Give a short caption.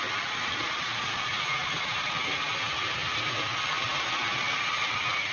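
HO scale model train running on its track: a steady whir from its small electric motor and wheels on the rails.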